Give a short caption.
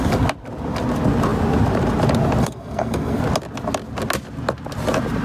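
Rustling, scraping and clicking as a door pocket is pushed and worked into a Jeep Wrangler JK rear door panel by hand, with scattered sharp clicks as its tabs are pressed in.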